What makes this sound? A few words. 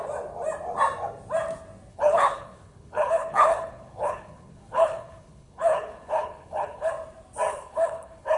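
dog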